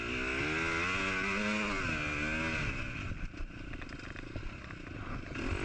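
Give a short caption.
Off-road dirt bike engine revving up and down as the throttle opens and closes, the pitch rising and falling repeatedly through the gears. Scattered sharp knocks and rattles run over it.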